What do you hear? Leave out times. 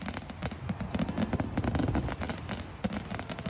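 Fireworks finale barrage: a rapid, dense run of aerial shell bursts with deep booms and sharp crackling.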